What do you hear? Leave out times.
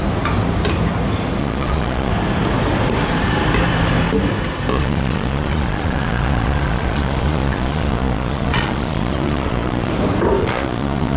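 A metal ladle clinking and scraping against a large steel serving tray and a bowl as broth is ladled out, in scattered sharp clinks, over a steady low rumble of street traffic.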